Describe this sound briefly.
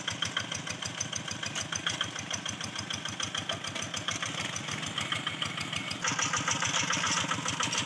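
Two-wheel hand tractor's single-cylinder diesel engine running steadily under load while pulling cage wheels through flooded paddy mud to puddle it before harrowing.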